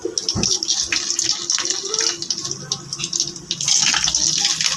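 Tempeh slices frying in oil in a wok, with a steady sizzle full of small, irregular crackles and pops; the oil is only moderately hot.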